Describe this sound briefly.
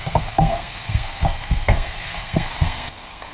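Ground pork frying in hot oil in a non-stick frying pan.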